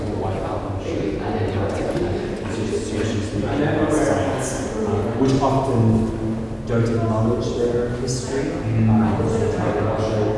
Soundscapes > Indoors
LNDN SOUNDS 010
Some snippets of talking recorded in an art gallery in central London. lots of overlapping echoing voices, mostly indiscernible. Unprocessed sound, captured with a Zoom H6
ambient, english, indoors, london